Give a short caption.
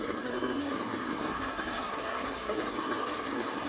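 Chesapeake and Ohio J3a 4-8-4 steam locomotive No. 614 and its passenger train running, a steady mechanical rumble and hiss.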